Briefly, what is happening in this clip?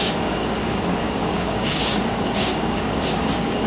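Jacket fabric rustling in several short swishes as the garment is handled and pulled open, over a steady low hum of room noise.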